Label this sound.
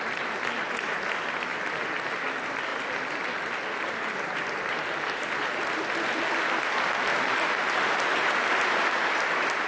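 applause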